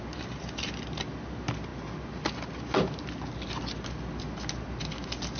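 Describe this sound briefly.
Trading cards and hard plastic card holders being handled on a table: faint rustling with scattered sharp clicks of plastic.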